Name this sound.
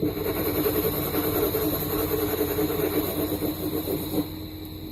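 pencil on paper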